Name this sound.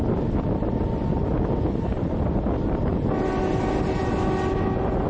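train horn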